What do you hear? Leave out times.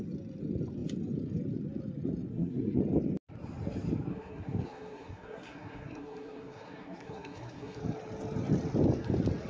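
Outdoor street ambience with wind rumbling on a phone microphone and indistinct voices, in several short sections that break off abruptly.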